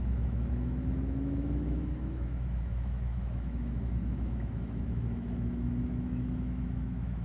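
Steady low rumble with a faint motor hum that rises in pitch about half a second in, then holds steady later on: a distant engine running.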